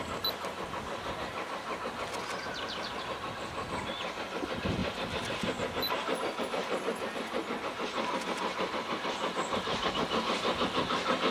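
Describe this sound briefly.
LSWR M7 class 0-4-4 tank steam locomotive chuffing hard as it pulls its coaches, a fast, even beat of exhaust blasts growing louder as it approaches.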